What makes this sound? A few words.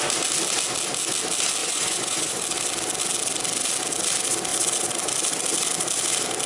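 MIG welder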